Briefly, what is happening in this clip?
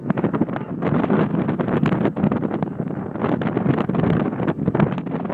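Strong gusty wind buffeting the microphone, an uneven rumble that swells and dips throughout.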